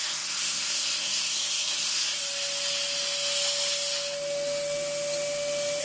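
Compressed air hissing loudly as it leaks past the air nozzle of an air turbine spindle, with a steady whine from the spinning turbine. The leak comes from the nozzle sitting too low against the block; the hiss changes about three and a half seconds in as the nozzle is raised.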